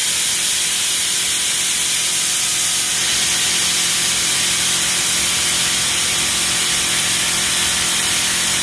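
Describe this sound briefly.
Compressed air rushing through an air nozzle and flowmeter over a steady hum with several held tones.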